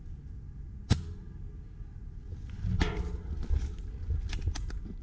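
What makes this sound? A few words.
airsoft rifle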